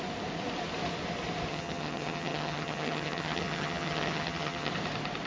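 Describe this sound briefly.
Street noise heard from a moving bicycle: a steady rush of rolling and passing traffic with a faint engine hum.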